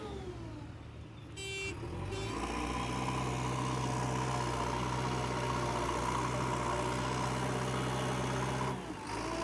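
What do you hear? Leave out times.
A JCB 3DX Xtra backhoe loader's diesel engine running loud under load as the machine works and drives on loose soil.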